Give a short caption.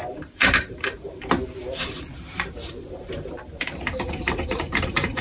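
Hard plastic clicks and knocks as an NZXT Kraken 360 pump block is handled and seated onto the CPU mounting bracket.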